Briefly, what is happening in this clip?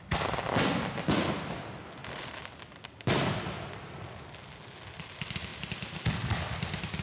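Aerial firework shells bursting close overhead.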